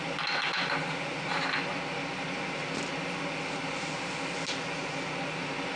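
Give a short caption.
Light metallic clinks and taps of a Chrysler 383 big-block's steel timing sprocket and roller chain being handled and fitted onto the crankshaft.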